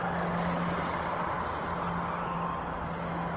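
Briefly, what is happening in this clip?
HPI Bullet Flux MT electric RC monster truck running across loose dirt.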